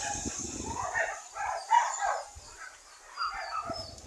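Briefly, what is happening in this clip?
A string of short animal calls, one after another.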